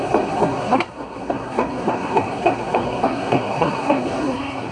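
Epson EcoTank inkjet printer printing a photo: the print-head carriage shuttles back and forth across the page, with a regular clicking about three times a second and one sharper click about a second in.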